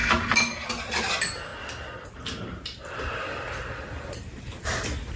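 Metal spoons clinking against ceramic bowls as two people eat hot soup, with eating noises between the clicks.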